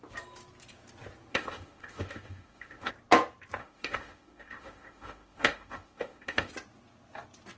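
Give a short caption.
Plastic rice paddle tapping, clicking and scraping against the side of a clear mixing bowl while cutting sushi vinegar into cooked rice.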